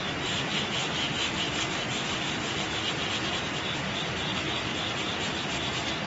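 Pencil scratching on drawing paper in quick, repeated strokes, about five or six a second, as lines are sketched in; faint. The strokes start about half a second in and stop just before the end.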